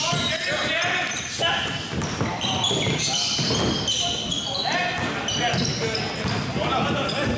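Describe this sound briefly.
Basketball game in a gym: the ball bouncing on the hardwood court amid indistinct voices of players and spectators, echoing in the large hall.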